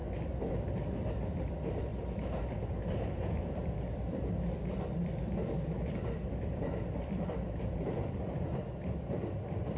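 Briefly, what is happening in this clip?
Inside an ET127 series electric multiple-unit train running at speed: the steady rumble of steel wheels on the rails and the car's running noise.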